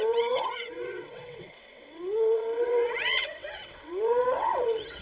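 Spotted hyenas calling during a clash with lions: a run of rising, wailing calls in three bouts with short pauses between them.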